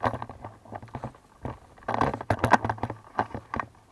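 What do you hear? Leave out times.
Rustling and clattering handling noise on a body-worn action camera as its wearer moves over dry grass, coming in several bursts with quiet gaps between.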